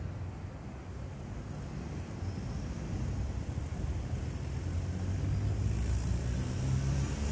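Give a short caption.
Cars and trucks driving slowly past, their engines running, each swelling as it passes.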